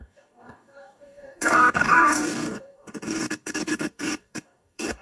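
A person's voice: a sudden loud vocal outburst about one and a half seconds in, followed by several short loud vocal bursts, over faint murmuring voices.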